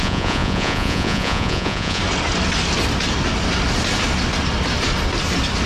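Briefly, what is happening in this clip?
Passenger train running along the line: a steady rumble with the wheels clicking over the rail joints.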